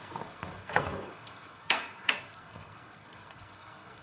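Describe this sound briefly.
Wooden spoon stirring and scraping a bolognese sauce of ground pork and crushed tomato in a nonstick frying pan, over a steady low sizzle.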